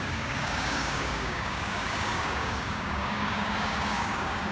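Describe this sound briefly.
Road traffic: cars driving past on the bridge roadway one after another, each passing as a swell of tyre and engine noise, over a steady low hum.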